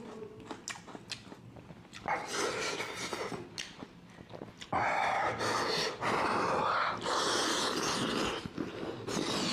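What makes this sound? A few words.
chewing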